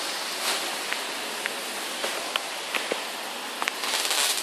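Heavy rain falling steadily, with scattered sharp ticks of drops striking close by and one louder sharp click near the end.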